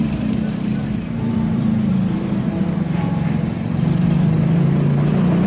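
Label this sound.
car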